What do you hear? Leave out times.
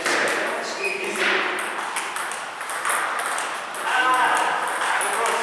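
A table tennis ball clicking now and then off paddles and the table, amid men's voices talking.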